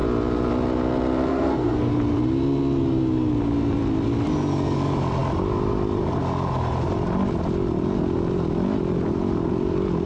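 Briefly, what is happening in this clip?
Motorcycle engine running, its pitch rising and falling as the throttle varies.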